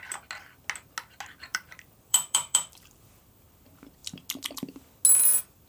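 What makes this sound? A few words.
espresso cup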